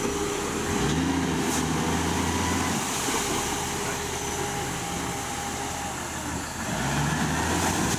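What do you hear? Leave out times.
Toyota Land Cruiser 80-series straight-six engine revving hard in repeated bursts as its 37-inch mud tyres spin in deep mud, trying to drive out.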